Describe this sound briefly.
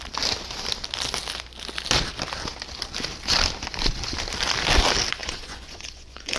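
Paper package wrapping being torn open and crumpled by hand, an irregular rustling and crinkling.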